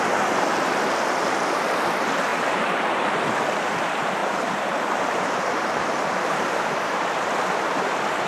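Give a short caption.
Fast-flowing stream rushing over stones and shingle in a steady, unbroken wash of water noise, the stream running full after heavy rain.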